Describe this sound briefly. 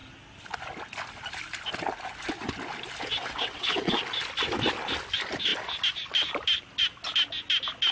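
Frogs calling.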